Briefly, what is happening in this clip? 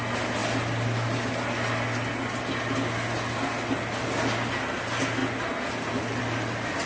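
Conveyor belts and packing machinery running on a food production line: a steady low hum over continuous mechanical noise, with faint light clicks.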